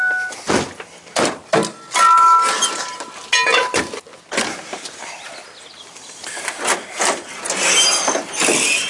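A work truck's door-open warning chime beeps rapidly and stops about half a second in, followed by the door shutting. Then come several loud clunks and knocks, some with a brief metallic ring, as gear is handled at the truck, and rustling near the end.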